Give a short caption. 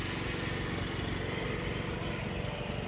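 Champion inverter generator's engine running steadily, heard from across the yard.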